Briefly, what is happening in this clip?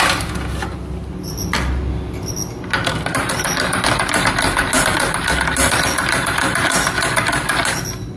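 Steel spoon stirring milk in a ceramic mug, clinking against its sides.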